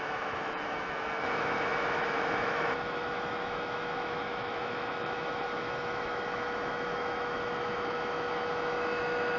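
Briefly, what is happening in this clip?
Harbor Freight heat gun blowing hot air, a steady whir of fan noise with a constant motor tone, while melting crayons.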